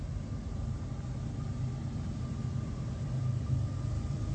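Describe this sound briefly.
Approaching CSX diesel freight locomotive sounding its multi-chime air horn.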